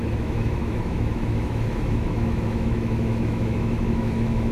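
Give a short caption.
Ship engines running, a steady deep drone with an even low hum that holds unchanged throughout.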